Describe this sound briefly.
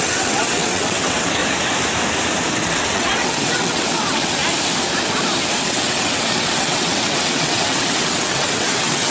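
Water pouring over a concrete check dam and churning in the pool below, a loud steady rush.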